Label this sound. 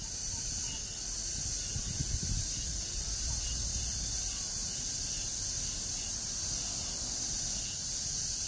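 insects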